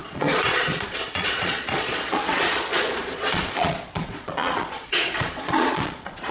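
Ground beef and chorizo sizzling in a stainless steel skillet while a spatula stirs and breaks up the meat, with repeated scrapes and taps against the pan.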